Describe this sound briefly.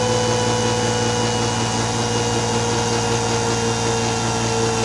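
Ingersoll Rand dual-action air sander running free, its pitch falling slowly. Under it the VEVOR oil-free air compressor runs steadily. The compressor is not keeping up with the sander's air draw: its pressure falls to about 50 psi.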